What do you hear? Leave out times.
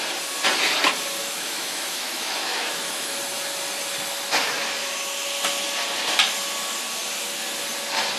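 Numatic Henry HVR200 vacuum cleaner with a single-fan motor running steadily: a rush of air with a high, whiny tone on top that fades in and out a little as the floor tool moves over carpet.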